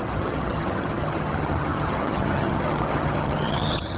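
Steady outdoor background noise, with a faint high rising chirp near the end and a single sharp click about four seconds in.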